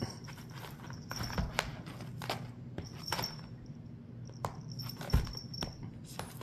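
Light, irregular taps and scuffs of a cat batting and pouncing at a wand toy and rope toy on a leather recliner sofa.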